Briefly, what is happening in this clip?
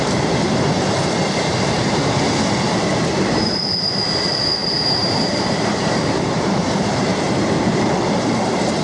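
A long train of empty steel-carrying flat wagons rolling past close by: a loud, steady rumble and rattle of wheels on rail.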